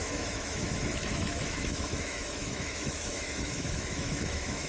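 Steady wind noise on the camera's microphone: a continuous low rush with no pauses or distinct events.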